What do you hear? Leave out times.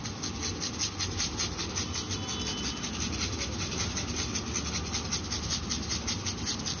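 Pepper grinder grinding black peppercorns.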